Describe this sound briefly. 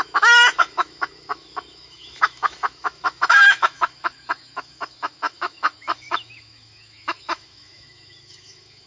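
Junglefowl hen giving the cackling 'ngekek' mating-solicitation call.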